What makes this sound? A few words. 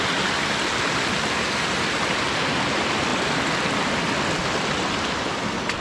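creek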